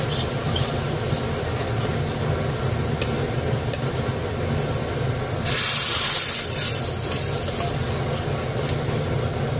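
Steel ladle stirring thick saag in a pressure cooker as a hot ghee tadka sizzles into it, with small scrapes against the pot, over a steady low hum. A louder sizzling hiss lasts about a second, about five and a half seconds in.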